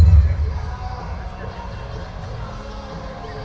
Hertzstraße, Linz, Austria - Keep fit class with tyre booms and heavyrock
Keep fit class for adults resounding between 2 concrete walls. The booming is a huge very heavy rubbertyre falling after it's been turned over.
Oberösterreich, Österreich, 8 September 2020, 19:00